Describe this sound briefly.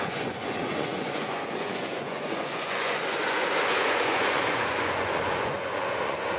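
Dash 8 turboprop airliner touching down and rolling out along the runway: a steady rush from its two turboprop engines and propellers.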